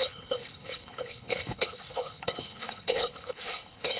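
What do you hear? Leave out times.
Metal spatula scraping and clinking against the inside of an aluminium karahi, stirring whole spices (bay leaves, cumin seeds, black peppercorns) as they roast.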